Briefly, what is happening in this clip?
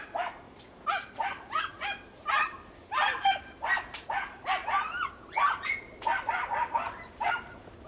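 A pack of Podenco Andaluz hounds yelping and barking in quick, overlapping cries as they hunt a rabbit through the brush.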